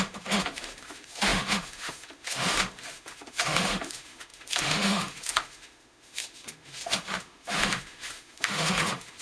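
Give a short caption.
Spiking a large cylinder firework shell by hand.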